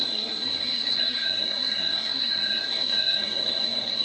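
Pet-treat extrusion production-line machinery running steadily: a continuous mechanical drone with a steady high whine on top.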